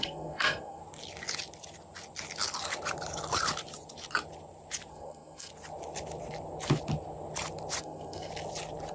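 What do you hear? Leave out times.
Slime worked by hand: irregular sticky crackles and small popping clicks.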